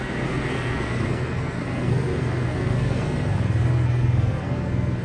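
A vehicle engine runs with a steady low hum that swells about three to four seconds in.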